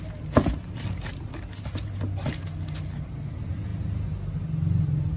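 Rustling and sharp clicks as a sneaker and its plastic hang tags are handled close to the microphone, the loudest click a little under half a second in. A steady low rumble runs underneath.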